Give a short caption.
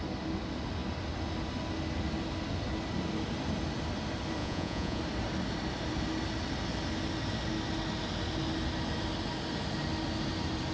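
TransPennine Express passenger train running slowly past along the platform, a steady hum of its traction equipment over wheel and rail noise.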